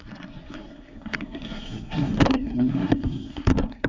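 Muffled underwater sound heard from inside a shark-diving cage: a low, wavering hum, with a few sharp knocks in the second half.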